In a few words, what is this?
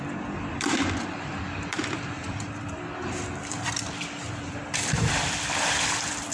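splash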